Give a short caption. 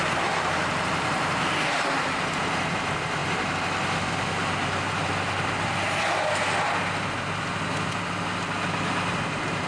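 Steady engine and road noise from inside a moving car, with oncoming vehicles whooshing past several times.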